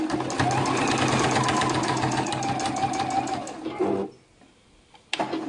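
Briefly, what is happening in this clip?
Domestic sewing machine stitching fabric, its needle ticking rapidly and evenly over a steady motor hum.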